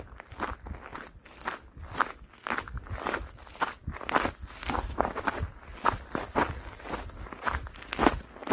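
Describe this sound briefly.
A walker's footsteps crunching on a loose gravel trail at a steady pace, with a low rumble beneath the steps.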